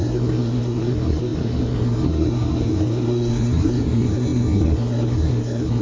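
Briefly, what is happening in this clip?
Light aircraft's engine and propeller running steadily in cruise flight, heard from inside the cockpit as a loud, even drone.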